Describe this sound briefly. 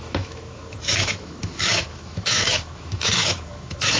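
A kitchen knife blade scraping the skin off a raw carrot against a plastic cutting board.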